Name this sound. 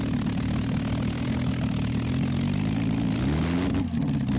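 car engine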